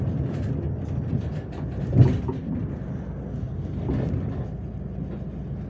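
Interior of a moving MAZ-105 articulated city bus: steady engine and road rumble with light rattles and clicks from the body, and a louder thump about one and a half seconds in.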